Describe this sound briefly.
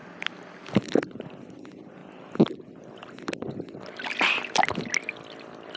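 Sea water sloshing and gurgling around a phone dipped at and under the surface, with irregular splashes and knocks against the microphone.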